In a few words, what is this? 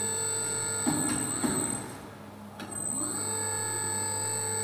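tyre changer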